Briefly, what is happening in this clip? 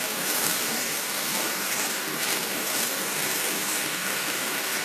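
Bottle labeling machine on a PET water bottling line running: a steady mechanical clatter over hiss.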